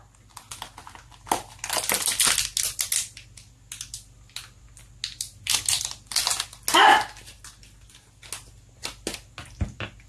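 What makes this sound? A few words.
dog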